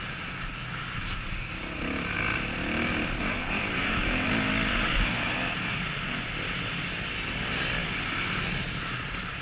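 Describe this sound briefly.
Motocross bike engine revving hard and backing off over and over as it is ridden around a dirt track, heard from a helmet camera with wind noise on the microphone.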